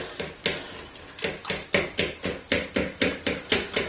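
Pancake batter being beaten by hand in a mixing bowl: a steady run of quick taps, about four a second, as the utensil knocks against the bowl while the lumps are beaten out.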